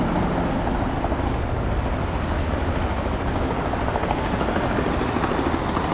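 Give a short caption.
Steady city traffic rumble under an elevated highway.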